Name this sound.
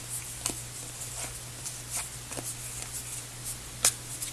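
trading cards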